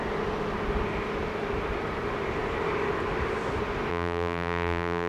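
Tugboat's diesel engines droning steadily as it passes, with a constant low hum.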